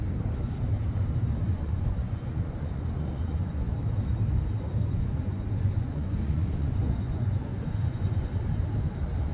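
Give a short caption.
Steady low rumble of distant city traffic, even throughout with no single vehicle standing out.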